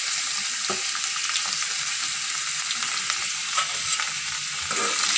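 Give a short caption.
Chopped onions frying in hot oil in a metal kadai, a steady sizzle.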